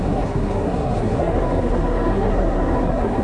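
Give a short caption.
Steady helicopter engine and rotor noise, heard from on board, with a thin steady whine over a deep hum.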